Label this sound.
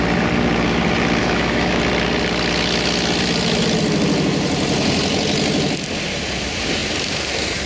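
propeller plane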